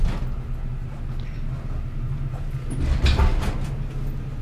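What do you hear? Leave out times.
Hospital bed being wheeled along, its casters rumbling steadily.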